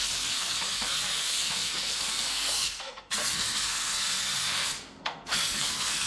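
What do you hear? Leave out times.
Compressed-air blowgun blowing out a Kubota mini excavator's radiator.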